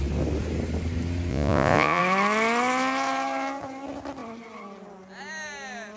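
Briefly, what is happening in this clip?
K20-swapped Honda Civic EG's four-cylinder engine accelerating hard away.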